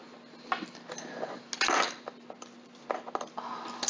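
Leather bridle being handled, its metal buckles and bit rings giving scattered light clinks and taps, with one sharper knock a little before two seconds in.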